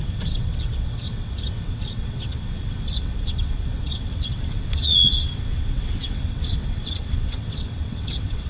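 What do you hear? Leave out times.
Small songbirds calling in a wetland: scattered high chirps and short buzzy trills.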